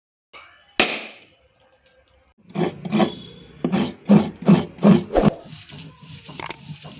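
A single sharp knock, then a steady run of rubbing strokes, about three a second, as grated coconut is ground by hand on a traditional grinding stone.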